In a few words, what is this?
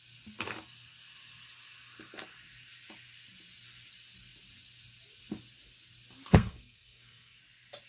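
sparkling water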